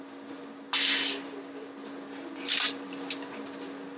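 A short hiss about a second in, then a sharp snap near three seconds and two fainter clicks, from a boy playing with a LEGO toy gun. A faint steady hum runs underneath.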